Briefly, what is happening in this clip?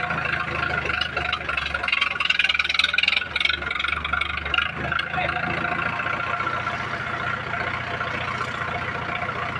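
Mahindra 585 tractor's diesel engine running.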